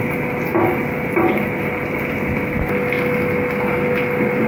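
Oil sizzling steadily around vegetable Manchurian balls deep-frying until crisp and red-brown, with a few short knocks of a wooden spatula against the pan in the first few seconds.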